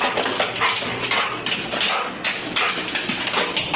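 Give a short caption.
Dog's claws clicking on a hardwood floor as it walks, a quick irregular run of taps.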